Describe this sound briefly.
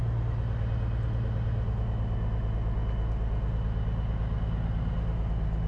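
The truck's CAT C15 diesel engine running steadily at low revs, a constant deep hum that neither revs up nor changes pitch.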